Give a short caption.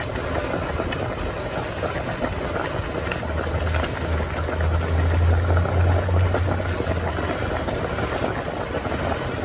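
A pot of sour curry bubbling at a rolling boil.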